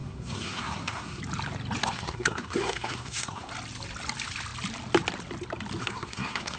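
Water trickling and splashing while pig meat is washed, with many short knocks and splashes scattered through it.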